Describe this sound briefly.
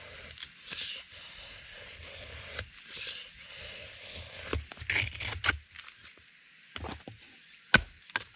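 Wood being handled with knocks and light clatter, and a knife shaving a stick into curls against a wooden stump: a series of short scrapes and knocks.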